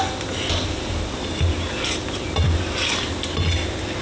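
Silicone spatula stirring raw beaten eggs in a nonstick skillet: a handful of soft strokes, each a light scrape with a dull knock against the pan.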